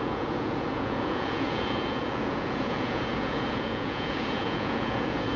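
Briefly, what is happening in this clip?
Boeing 777 freighter's twin GE90 jet engines running at low taxi thrust. The sound is a steady rushing hum with a thin high whine, slowly growing louder as the aircraft turns toward the listener.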